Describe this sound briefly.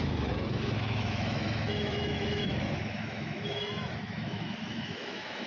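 Outdoor road-traffic noise.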